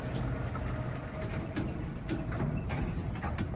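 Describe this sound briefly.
First a quieter steady hum with several held tones.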